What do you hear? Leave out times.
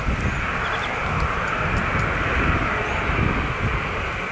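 Boeing 737-900ER's CFM56-7B turbofan engines at taxi power as the airliner taxies toward the microphone: a steady rushing jet hiss over a low, uneven rumble.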